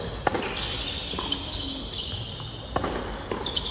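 Tennis ball struck by rackets in a doubles rally: several sharp pops, the loudest about half a second in and again near three seconds, with lighter hits between.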